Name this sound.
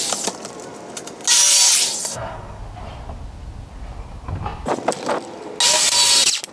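circular saw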